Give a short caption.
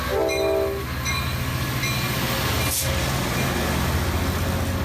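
Amtrak California F59PHI diesel locomotive passing close by with its passenger train, engine rumbling heavily.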